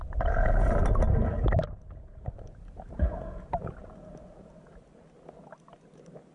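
Underwater sound picked up by a diver's camera: a loud rushing, burbling noise that cuts off sharply about one and a half seconds in, then quieter water noise with scattered clicks and a dull knock.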